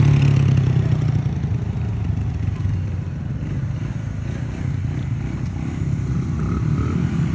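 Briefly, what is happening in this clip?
Small youth dirt bike engine running as the bike rides past.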